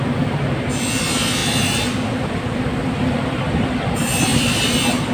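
Steady rumble and hum of machinery running, with swells of hissing about a second long, one near the start and one about three and a half seconds in.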